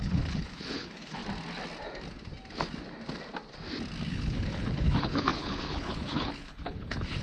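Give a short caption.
Mountain bike riding down a dirt trail: tyres on loose dirt and the bike rattling over bumps, with wind rumbling on the camera's microphone.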